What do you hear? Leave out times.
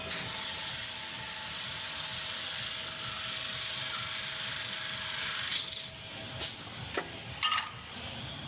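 Glass drilling machine's spindle driving its bit into a glass sheet.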